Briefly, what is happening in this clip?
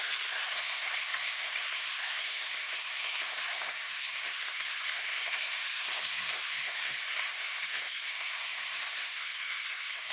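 Shredded cabbage and green vegetables dropped into hot oil in a steel kadhai, sizzling loudly the instant they go in.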